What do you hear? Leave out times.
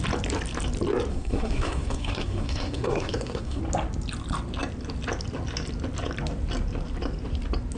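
Close-miked wet chewing and slurping of Buldak spicy stir-fried noodles with melted corn cheese, full of small irregular mouth clicks, with the odd click of metal chopsticks.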